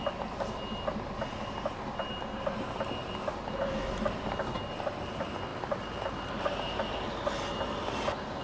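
A lorry's reversing alarm beeping steadily, about one high beep a second, as the articulated truck backs its flatbed trailer. The truck's engine rumbles low underneath.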